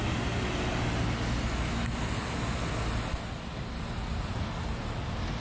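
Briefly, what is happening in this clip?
Road traffic on a wet street.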